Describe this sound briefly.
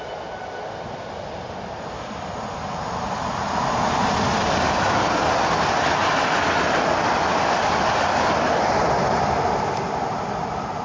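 Koleje Śląskie 35WE Impuls electric multiple unit passing on the main line.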